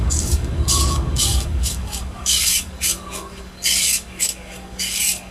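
Double-edge safety razor with a Gillette Rubie blade cutting through two days' stubble under lather. It makes a run of short, faint scraping strokes that begin about one and a half seconds in.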